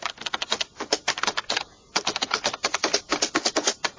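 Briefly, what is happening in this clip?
Rapid typing.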